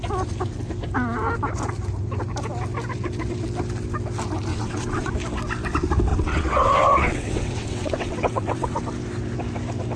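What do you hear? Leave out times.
Backyard chickens clucking in many short, repeated calls.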